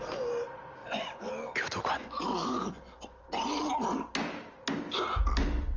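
A man coughing and groaning in pain, a string of short, strained vocal sounds with gasps between them. A deep low rumble comes in near the end.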